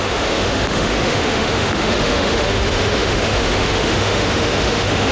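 Steady hiss of a quiet indoor tennis arena crowd between points, with two faint ticks about a second apart.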